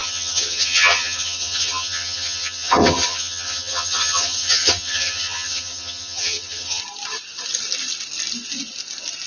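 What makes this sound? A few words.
frying food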